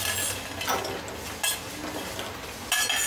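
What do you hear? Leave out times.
Cashew nuts and raisins frying in hot ghee in a small metal pan, with a steady sizzle. A spoon scrapes and clinks against the pan again and again as they are stirred.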